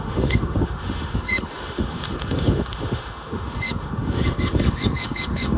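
XP ORX metal detector giving short high-pitched beeps as the coil is swept over the ground: a few spaced beeps, then a quick run of about six near the end. Low rustling noise runs underneath.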